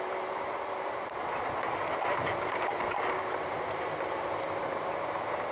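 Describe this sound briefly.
VW T5 van crawling slowly along an unpaved gravel track, heard from inside the cabin.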